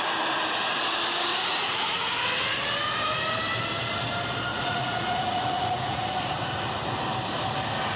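Boeing 787-8 airliner's twin jet engines spooling up to takeoff thrust. Their whine rises in pitch from about a second in to about five seconds in, then holds steady over the rush of jet noise.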